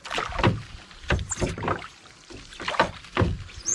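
Water slapping and lapping against the side of a wooden boat's hull in irregular splashes, one every half second to a second.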